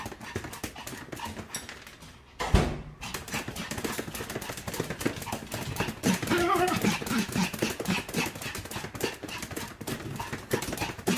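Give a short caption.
A Pomeranian barks in rapid, continuous volleys while spinning in fast circles.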